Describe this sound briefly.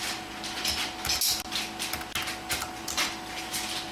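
Computer keyboard keys clicking in an irregular patter, typed one-handed.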